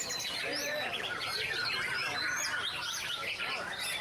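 Many caged white-rumped shamas (murai batu) singing at once: a dense chorus of overlapping whistles, rising and falling glides and trills with no pause.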